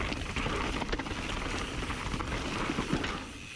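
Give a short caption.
Radon Swoop 170 enduro mountain bike descending a rocky trail at race speed: a continuous rumble and clatter of tyres and bike over loose rock and gravel, heard from a camera on the rider.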